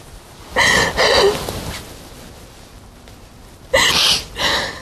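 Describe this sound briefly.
A woman crying: two pairs of sobbing, gasping breaths.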